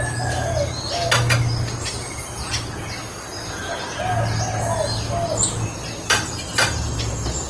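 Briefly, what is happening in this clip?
Birds calling.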